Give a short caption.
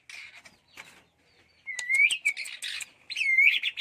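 White-rumped shama singing: short phrases of clear, gliding whistled notes broken by pauses, alternating with brief harsh, noisy notes.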